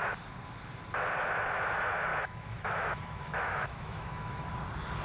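Boeing 747-400 jet engines running at taxi power, a steady low rumble. Over it, an airband radio cuts in and out four times in short bursts of hiss with no clear words, each switching on and off sharply.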